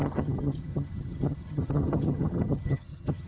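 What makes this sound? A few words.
wind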